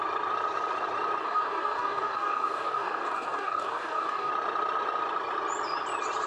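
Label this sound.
RC truck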